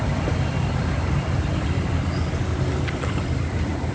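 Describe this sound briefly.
VIA Rail passenger train coaches rolling past on the track: a steady low rumble.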